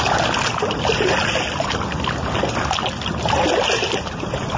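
Small waves lapping and trickling at the water's edge: a steady outdoor hiss with scattered faint clicks.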